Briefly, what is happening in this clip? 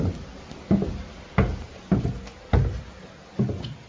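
Footsteps at a walking pace, about nine steps, each a dull thud.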